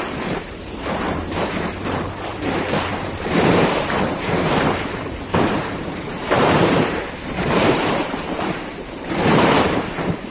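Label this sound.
sea waves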